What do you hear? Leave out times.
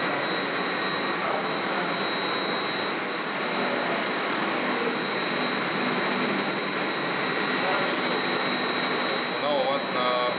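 Steady machinery noise of a gas-fired boiler house.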